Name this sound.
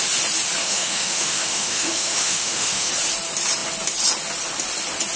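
frying food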